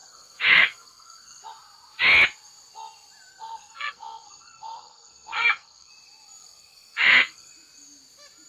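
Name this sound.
bird of paradise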